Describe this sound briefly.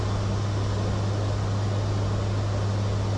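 Steady drone of an aircraft cabin in flight: a strong low hum with a slow, pulsing beat above it, under an even rushing noise.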